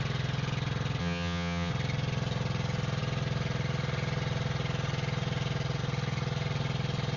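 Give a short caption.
Engine of a wooden outrigger fishing boat running steadily, heard loud and close from on board; its even drone hardly changes.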